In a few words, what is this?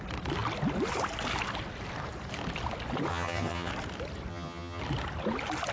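kayak paddle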